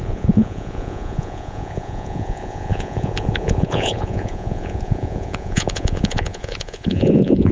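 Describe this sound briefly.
Muffled underwater sound picked up by a diving camera.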